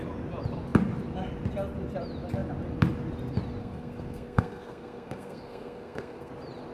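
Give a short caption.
A basketball bouncing on an outdoor hard court during a game.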